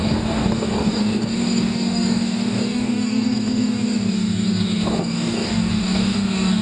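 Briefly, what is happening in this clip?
TBS Discovery quadcopter's brushless motors and propellers buzzing in flight, heard from a camera on the drone itself. The pitch wavers up and down with the throttle, and brief rushes of wind hit the microphone a few times.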